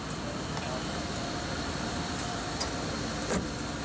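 Steady hum of an idling car engine, with a few faint clicks in the second half.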